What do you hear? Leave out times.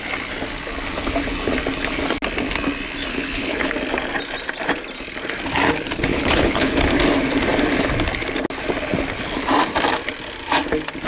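Cross-country mountain bike ridden over a dirt trail: continuous tyre noise with the bike's chain and frame rattling and sharp knocks over bumps, under a steady low hum.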